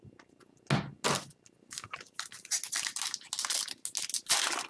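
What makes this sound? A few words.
card pack wrapper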